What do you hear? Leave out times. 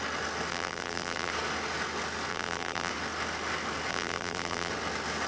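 Kaishan KL511 top-hammer hydraulic drill rig drilling a blast hole in rock: its Montabert HC170 hydraulic rock drill hammering the drill string, with the rig's power pack running. Loud and steady throughout.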